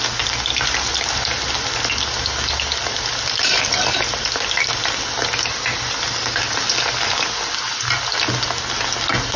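Batter-coated chicken pieces shallow-frying in hot oil over medium heat, a steady sizzle. Scattered clicks and scrapes come from a slotted spatula and a spoon turning the pieces in the pan, the loudest about three and a half seconds in.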